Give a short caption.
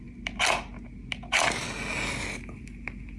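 Wooden matchstick struck repeatedly against the striker strip on the side of a matchbox: several short scrapes.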